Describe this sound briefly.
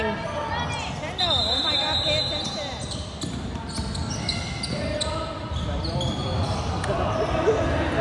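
Youth basketball game on a hardwood gym floor: sneakers squeaking in many short high squeals, a basketball bouncing, and voices echoing around the hall.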